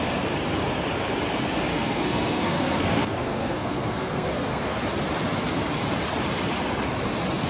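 River water rushing steadily. The sound dips slightly and loses some of its hiss a little over two and a half seconds in.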